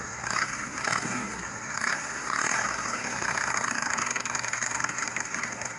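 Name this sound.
motorcycle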